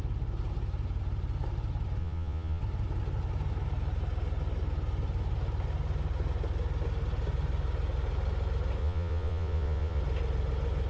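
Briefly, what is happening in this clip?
Ford 4000 diesel tractor engine running steadily as the tractor is driven, a low drone.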